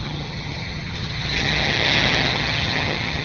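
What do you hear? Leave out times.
Steady wash of the sea on the shore with wind, fairly quiet.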